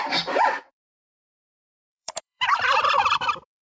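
A recorded wild turkey gobble plays for about a second, a fast warbling call, just after a quick double mouse-click near the middle. In the first second there are three short rising animal calls.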